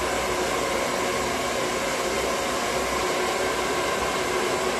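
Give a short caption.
Handheld hair dryer running steadily, blow-drying wet hair: an even rush of air that holds its speed throughout.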